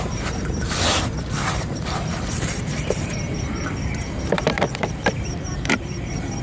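Hands squeezing and tossing a crumbly bait mix in a steel bowl, soft rustling and squishing. About four and a half seconds in comes a quick run of sharp plastic clicks, and one more a second later, as a plastic sauce bottle's cap is twisted off.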